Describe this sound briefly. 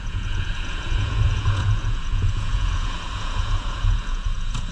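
Wind buffeting the microphone, an uneven low rumble over a steady hiss, with a couple of brief knocks as fish are handled on the boat.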